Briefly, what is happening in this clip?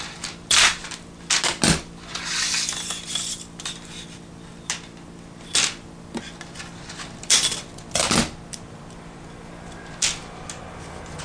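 Scissors cutting through white plastic LED diffuser strips: a handful of sharp snaps spread out, some in quick pairs, with a short rustle of handling a little after the first cuts.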